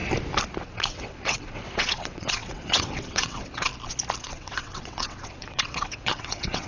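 A person chewing a mouthful of meat-filled steamed dumpling close to the microphone, with irregular wet smacking clicks.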